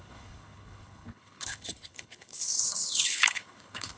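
A Panini sticker being peeled off its paper backing: a soft tearing hiss lasting about two seconds, starting a little over a second in.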